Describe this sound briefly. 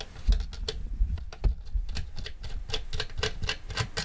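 Small Phillips screwdriver turning a screw out of a metal antenna bracket.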